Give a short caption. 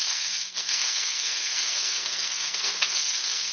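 Aluminium foil crinkling and crackling steadily as hands fold and roll it into a packet around ears of corn.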